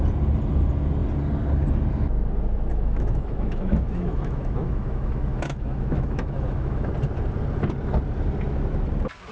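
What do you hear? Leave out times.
An engine running steadily at low revs, its note shifting a couple of times, with a few light knocks over it.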